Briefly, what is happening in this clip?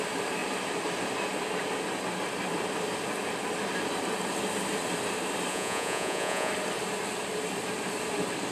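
Freight train of open-top hopper cars rolling steadily past a grade crossing, a continuous rumble and clatter of wheels on rail.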